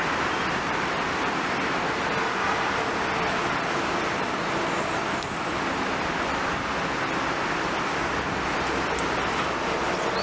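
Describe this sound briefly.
Metro-North M8 electric multiple-unit train creeping slowly into the station: a steady, even rumble of its motors and wheels with a faint hum.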